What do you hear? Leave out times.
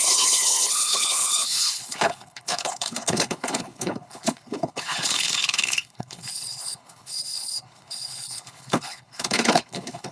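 Dremel rotary tool with a carbide burr grinding through the steel casing of a needle-roller bearing in a classic Mini's top suspension arm.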